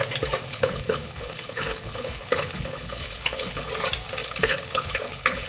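Chopped garlic sizzling in hot oil in a metal pot, stirred with a metal spoon that scrapes and clinks against the pot at irregular moments.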